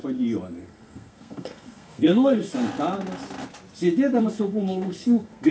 Lithuania, Juknenai, poetry event
lithuanian poet Algimantas Baltakis speaks